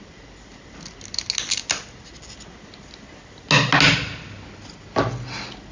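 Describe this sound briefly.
Scissors snipping through a thin plastic hydrogel screen-protector film.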